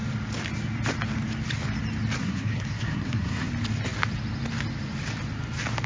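Footsteps crunching on dry straw mulch and dirt, an irregular series of short steps, over a steady low hum.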